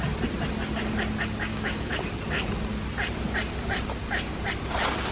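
Evening woodland insect chorus: crickets and katydids make a steady high-pitched drone, over which a run of short calls repeats about three times a second.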